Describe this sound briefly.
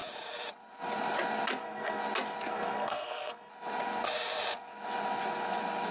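Steady mechanical hum with a faint fixed whine, broken by several brief dropouts and short bursts of hiss.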